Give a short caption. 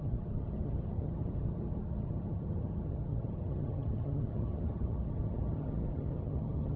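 Road and engine noise of a car on the move, heard inside the cabin: a steady low drone with tyre rush.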